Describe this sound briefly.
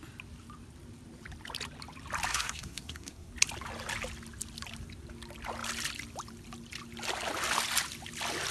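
Water splashing and sloshing irregularly as a person wades waist-deep in a stream and works her arms in the water.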